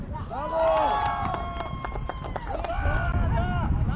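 Footballers shouting and calling to one another across the pitch during play, several voices overlapping, loudest about a second in and again near the three-second mark, with a few sharp knocks in between. Wind rumbles on the microphone throughout.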